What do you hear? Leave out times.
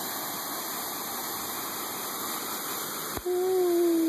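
Waterfall pouring into a rocky plunge pool: a steady rushing of falling water.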